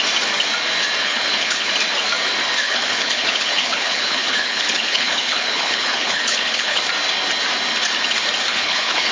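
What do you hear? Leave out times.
Automatic wire coat hanger forming machine running: a steady, loud mechanical clatter with many fast fine clicks as the forming head bends and twists steel wire into hangers.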